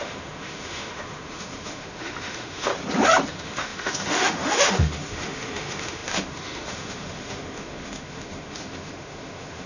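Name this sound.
clothing rustle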